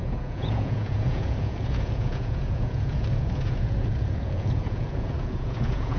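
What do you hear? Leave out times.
Steady low rumble of a vehicle driving on a wet, flooded road, heard from inside the cab: engine and tyres running on wet tarmac.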